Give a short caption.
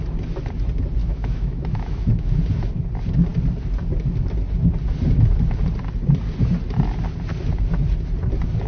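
Wind buffeting the microphone: a gusty low rumble with irregular surges.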